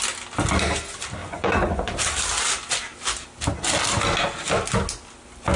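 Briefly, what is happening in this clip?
Tortilla press being worked by hand to flatten a ball of dough between sheets of parchment paper: an irregular run of knocks and clacks from the press, with paper rustling between them.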